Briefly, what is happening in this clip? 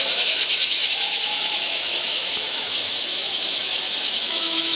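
Dense, steady, hissing rattle of many Parachicos dancers shaking their tin chinchín rattles together as the crowd moves, with faint crowd voices underneath.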